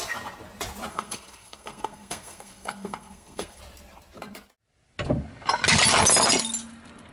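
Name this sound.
breaking glass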